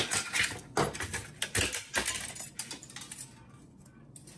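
Plastic and aluminium laptop case parts clattering as an internal plastic frame is worked loose from a MacBook Pro's aluminium bottom case: a quick run of sharp clicks and rattles in the first couple of seconds, then only a few faint knocks.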